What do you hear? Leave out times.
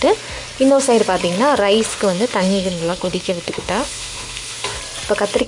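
Spices, dried red chillies and grated coconut roasting in oil in a stainless steel frying pan, sizzling as a spatula stirs them. A voice runs over most of it.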